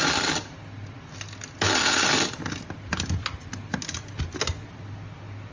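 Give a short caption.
De'Longhi KG49 blade coffee grinder running in three pulses.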